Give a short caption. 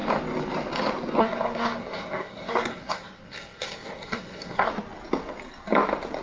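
Off-camera handling noise.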